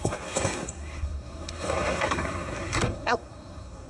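A door opening and closing: a sharp click just after the start, about a second of rumbling slide later on, then a sharp knock as it shuts.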